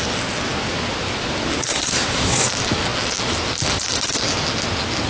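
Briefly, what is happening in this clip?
Kittens scuffling and wrestling on shag carpet: scattered light rustles and clicks in short clusters with pauses between them, and no meowing.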